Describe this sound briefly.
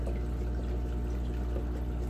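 Aquarium filter running: a steady trickle of water over a constant motor hum.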